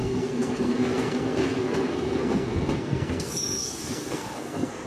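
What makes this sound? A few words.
train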